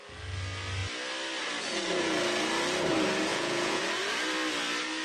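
Supercharged 5.0 V8 of a 2015 Mustang GT with long-tube headers and no muffler, held at high revs during a burnout. The revs waver up and down over a harsh, steady hiss from the spinning rear tyres. It builds over the first second and eases slightly near the end.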